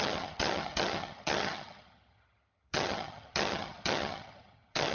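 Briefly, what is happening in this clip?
AR-15 rifle in 5.56 mm firing semi-automatic.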